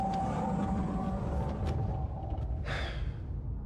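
Film soundtrack: a sustained tone of a few held pitches that slowly dies away, then a short breathy whoosh about three seconds in.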